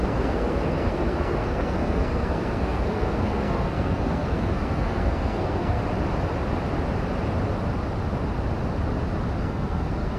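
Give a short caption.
Steady, even rush of river water falling over a waterfall.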